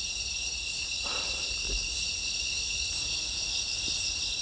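Night insect chorus, crickets trilling steadily, with a louder high-pitched chirp repeating about once a second.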